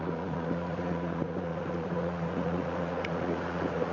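Fishing boat's outboard motor running steadily under way, with water rushing along the hull and wind on the microphone.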